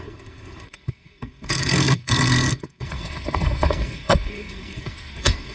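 Plastic clicks and knocks of steering-column trim and connectors being fitted back under a car's dashboard: two short rustling scrapes about two seconds in, then several sharp clicks in the second half.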